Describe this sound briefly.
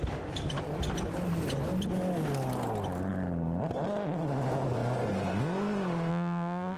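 Several rally cars at race pace on a dirt road, one after another: each engine's revs climb hard and drop back at gear changes and lifts.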